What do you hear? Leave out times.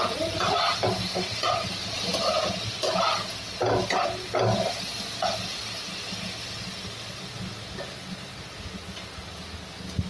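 Onions and green chillies sizzling in oil in a nonstick kadai while a steel spatula stirs and scrapes through them, with repeated sharp knocks of the spatula against the pan.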